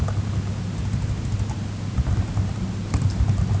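Typing on a computer keyboard: irregular key clicks, in small runs, over a steady low hum.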